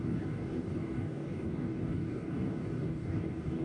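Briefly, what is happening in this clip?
Cabin noise of a Boeing 737-800 taxiing after landing: its CFM56-7B engines running at idle, a steady rumble with a constant hum that does not change.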